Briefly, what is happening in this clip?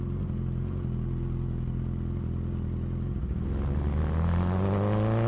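Suzuki GSX-S1000's inline-four engine idling steadily through a Firetong Willy Made aftermarket exhaust.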